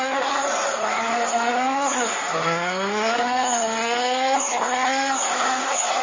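BMW E46 drift car's swapped 1JZ-GTE turbo straight-six held at high revs, its pitch swinging up and down with a sharp dip about two and a half seconds in, over tyres skidding.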